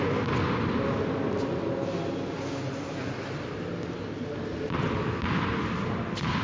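Tennis ball bouncing on the sports hall floor: a few sharp knocks in the second half, each with a hall echo, as it is bounced before the serve. Voices are heard at the start.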